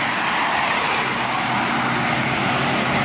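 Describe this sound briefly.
A performance car's engine held at high revs and pulling hard.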